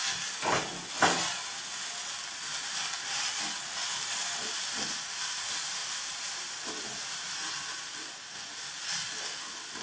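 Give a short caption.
Sliced onions and spices frying in oil in a nonstick pan, sizzling steadily while a wooden spatula stirs and scrapes them around.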